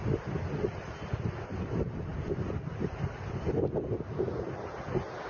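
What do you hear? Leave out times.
Wind blowing on the camera's microphone, coming and going in uneven gusts.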